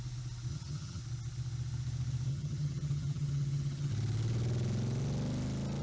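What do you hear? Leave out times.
An engine running steadily.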